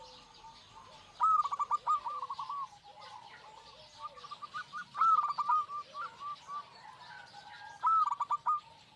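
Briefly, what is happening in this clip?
Zebra dove (perkutut) singing.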